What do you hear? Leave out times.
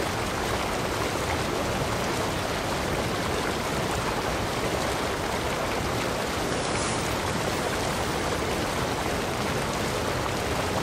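Steady rushing noise of running water.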